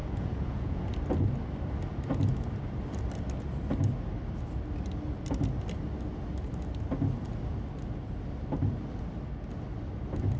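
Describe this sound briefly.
A car driving along a road, with a steady low rumble of tyres and engine.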